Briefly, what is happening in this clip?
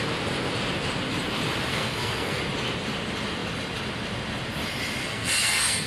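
Freight train of autorack cars rolling past, a steady rumble of steel wheels on rail.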